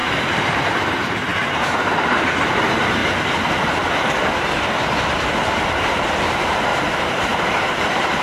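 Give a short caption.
Wagons of a long mixed freight train rolling past: a steady rumble and clatter of steel wheels on rail, with faint steady high tones over it.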